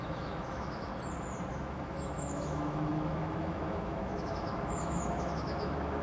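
Small birds chirping in several short runs of quick falling notes, over a steady low outdoor rumble.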